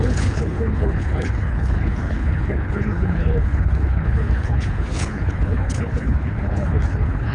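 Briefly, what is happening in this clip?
Steady low rumble of a Qantas Airbus A380-841's four Rolls-Royce Trent 970 engines as the jet climbs away after takeoff, with indistinct voices in the background.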